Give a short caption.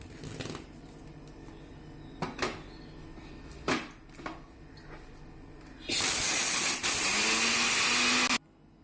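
Knocks of a stainless steel mixer jar and its lid being fitted onto a Prestige mixer grinder.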